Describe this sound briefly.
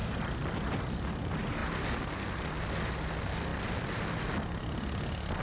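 Racing go-kart's engine running hard at speed, heard from a camera mounted on the kart, a steady loud drone mixed with rushing noise.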